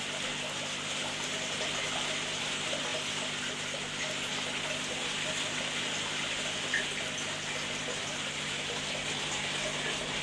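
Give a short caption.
Turtle tank filter running: a steady rush of water splashing into the tank over a low, even pump hum.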